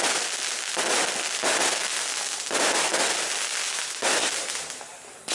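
Fireworks going off: a sudden loud burst roughly every second, each trailing away into crackling. The bursts thin out toward the end before one last pair.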